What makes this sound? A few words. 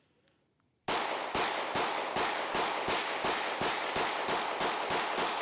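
handgun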